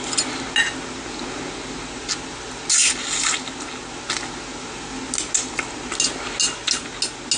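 Eating noodles close to the microphone: a short slurp about two and a half seconds in, then a run of sharp wet clicks and smacks of chewing.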